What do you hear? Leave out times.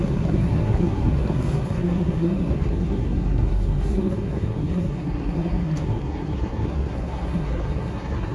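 Mercedes-Benz O405 city bus's diesel engine running under way, heard from inside the passenger cabin.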